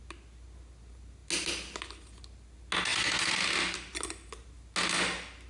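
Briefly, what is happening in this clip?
Small plastic slime tub being handled and opened: sharp plastic clicks and knocks.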